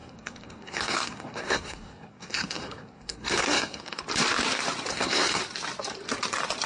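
Footsteps crunching through dry leaf litter and twigs, an uneven series of crackling steps with one sharper snap a little past halfway.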